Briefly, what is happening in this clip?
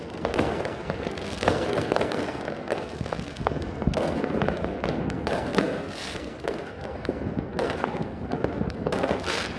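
Many fireworks going off at once: a dense, overlapping crackle of bangs that never lets up.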